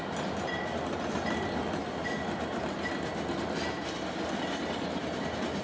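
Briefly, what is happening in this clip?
Loaded coal train passing.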